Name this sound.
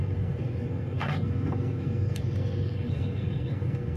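wrench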